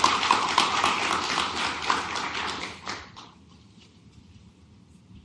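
Audience applauding, dying away about three and a half seconds in.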